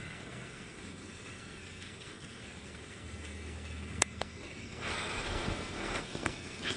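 Battery-powered Trackmaster toy locomotive running along plastic track with a small electric motor whirring. It gets louder and more rattly a little past halfway as it comes closer, with a sharp click just before that.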